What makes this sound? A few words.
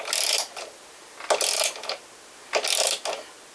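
ratchet wrench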